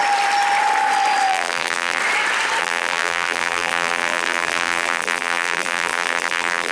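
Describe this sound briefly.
Audience applauding loudly.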